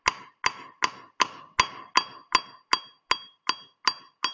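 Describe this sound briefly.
Small hammer striking a steel chisel point against a stone grinding slab (shil), pecking pits into its face to roughen the grinding surface.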